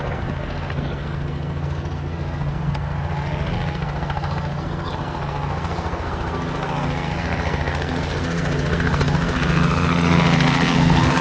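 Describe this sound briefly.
Robinson R44 Raven II helicopter, with its six-cylinder Lycoming piston engine and two-blade rotor, taking off and flying past.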